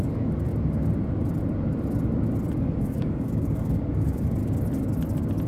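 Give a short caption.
Steady road and engine rumble heard inside the cabin of a moving car.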